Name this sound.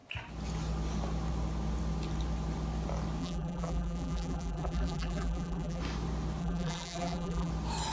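toddler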